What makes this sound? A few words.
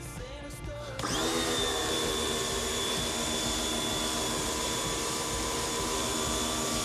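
power tool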